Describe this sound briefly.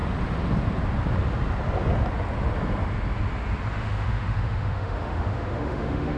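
Wind rushing over the microphone of a moving bicycle, with road traffic going by; a steady, rumbling noise that swells at times.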